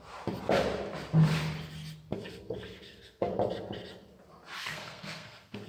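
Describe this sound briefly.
Marker pen writing on a whiteboard: irregular rubbing and squeaking strokes as letters are written.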